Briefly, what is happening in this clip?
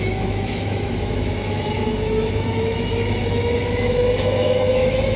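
Queensland Rail EMU electric train heard from inside the carriage as it pulls away.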